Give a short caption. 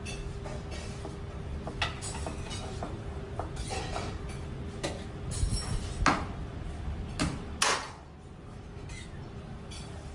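A long kitchen knife slicing raw beef into steaks on a plastic cutting board.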